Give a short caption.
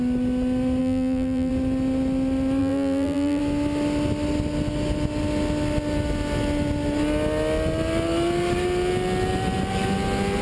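Sport motorcycle engine heard from on board at speed, over heavy wind rush.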